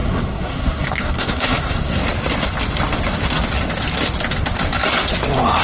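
Rustling of a fabric bag being rummaged through by hand, with scattered sharp clicks and knocks of fishing tackle inside it. The loudest knock comes about five seconds in.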